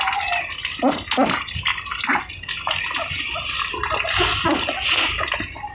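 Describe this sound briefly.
Domestic ducks dabbling in a bowl of wet feed: their bills make a steady wet slurping, splashing and clicking.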